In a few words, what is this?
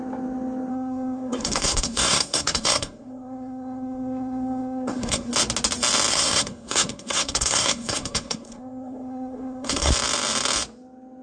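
welder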